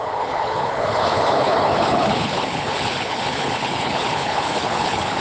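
Express passenger train passing close by at speed on electrified main line: a rush of wheel and air noise that builds over the first second or two, then holds steady as the coaches go by.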